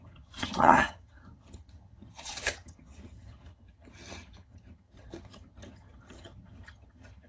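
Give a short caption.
Crisp apple being bitten and chewed close to the microphone.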